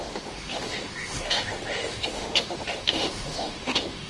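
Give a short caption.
Fox cubs squabbling over a bird carcass, with short yelps, chattering calls and scuffling.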